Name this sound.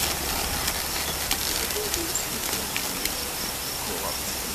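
horse hooves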